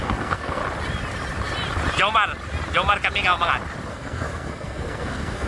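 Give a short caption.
Steady wind rushing over the microphone of a camera moving with a pack of road-race cyclists, over a continuous low road rumble.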